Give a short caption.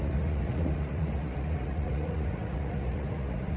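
Diesel-hauled passenger train pulling out of the station and rolling away, a steady low rumble of the locomotive and carriages.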